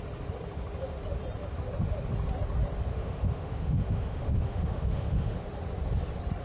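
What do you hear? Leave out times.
Steady high-pitched insect chorus, like crickets, running on evenly.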